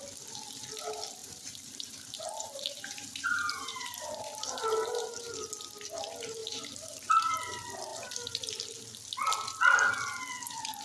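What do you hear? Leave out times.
Shelter dogs barking in quick runs of three or four and howling, the howls falling in pitch, again and again, over a steady hiss.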